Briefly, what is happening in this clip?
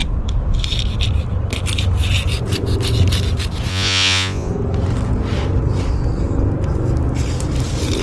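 Fillet knife slicing through a fish on a cutting board.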